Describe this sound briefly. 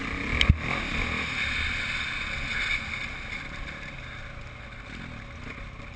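Off-road motorcycle engine running while riding a dirt trail, its pitch swelling and easing with the throttle. A few sharp knocks cut through it.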